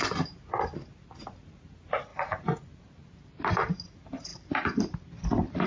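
A cat's paw and claws tapping and scraping the glass screen of a tablet: irregular quick taps, some in clusters of two or three.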